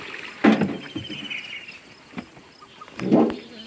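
Two loud water splashes about two and a half seconds apart as a wooden country boat is worked through the river, each lasting under half a second.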